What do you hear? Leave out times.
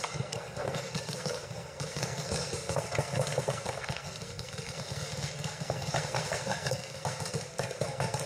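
Running footsteps with the wearer's gear bouncing.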